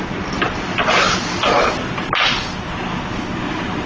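A few light taps and brief rustling scrapes from hands working tomato quarters on a plastic cutting board, the sharpest tap about two and a half seconds in.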